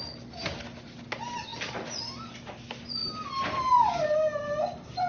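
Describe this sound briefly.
Dog whining and howling in long, drawn-out cries that slide down in pitch.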